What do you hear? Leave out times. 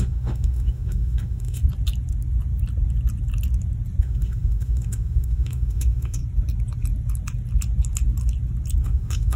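A puppy chewing and crunching dog food, with irregular sharp crunches all through.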